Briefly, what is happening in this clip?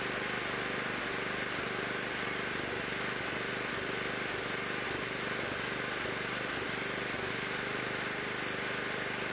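Small 12 hp generator engine, running on gasoline vapor from a GEET vapor carburetor, being started.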